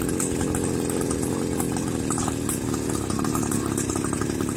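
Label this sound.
bicycle engine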